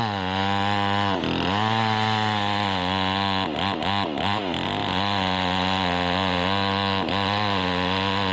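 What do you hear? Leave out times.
Small two-stroke chainsaw cutting through the trunk of a rubber tree, its engine note wavering up and down as it labours and picks up in the cut.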